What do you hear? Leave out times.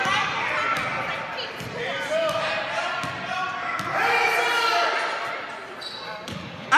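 Voices of spectators and players in a gymnasium, with basketballs bouncing on the hardwood court.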